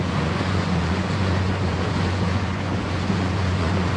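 Speedboat engine running at a steady low hum, with wind on the microphone and water rushing past the hull.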